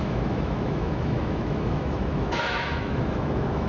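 Metal baking tray scraping across a deck oven's rack as it is pulled out, once about two and a half seconds in and again near the end, over steady kitchen background noise.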